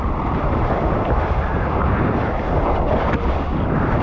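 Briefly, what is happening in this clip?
Wind rushing over a GoPro's microphone mixed with the wash of breaking waves and water, a loud, steady roar. It turns briefly muffled.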